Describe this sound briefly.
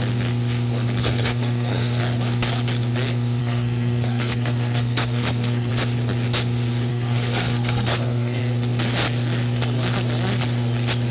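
AM radio static: a steady low hum and a thin high whistle that drifts slowly down in pitch, with dense crackling and faint garbled speech beneath.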